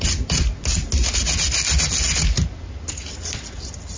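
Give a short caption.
Small brass-bristled wire brush scrubbing the corroded metal contact points of a boat horn switch in fast back-and-forth strokes, cleaning the corrosion off.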